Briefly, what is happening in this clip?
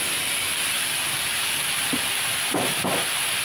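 Snow peas, shrimp and minced pork sizzling steadily in a hot steel wok.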